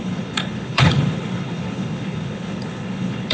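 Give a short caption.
Computer keyboard keys clicking in a few sparse keystrokes.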